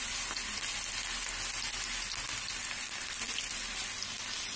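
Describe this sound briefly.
Wheat-flour and onion pakoda dough deep-frying in hot oil: a steady sizzle with scattered crackling pops. It starts suddenly as the first lump goes into the oil and carries on as more are dropped in.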